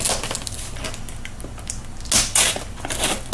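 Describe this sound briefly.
A sword-shaped letter opener slicing through packing tape on a cardboard box: uneven scraping and tearing.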